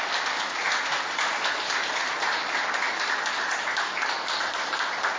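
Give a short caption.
A group of people applauding steadily, many hands clapping at once.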